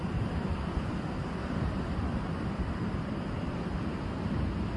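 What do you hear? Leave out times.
Ocean surf breaking and washing up the beach.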